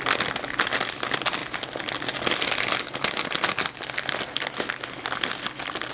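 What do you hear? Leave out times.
A crinkly chip bag being handled and chips being eaten, heard close up as a dense run of crackles and rustles with crunching.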